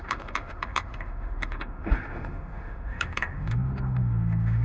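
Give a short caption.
Sharp metallic clicks and scrapes of a flathead screwdriver prying at the metal retainer clip on an inner tie rod boot.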